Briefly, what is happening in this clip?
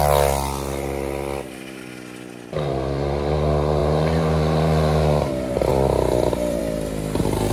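Shopping-cart go-kart's rear-mounted engine running under way, its pitch rising and falling again and again as the throttle is worked.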